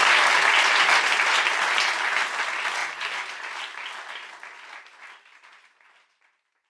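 Audience applauding, fading away steadily over the second half until it is gone.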